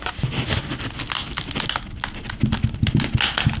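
Microsoft Surface Pro 6 tablet crackling and creaking as it is bent by hand, its screen glass already cracked: a run of irregular sharp clicks and crackles, thickest through the middle.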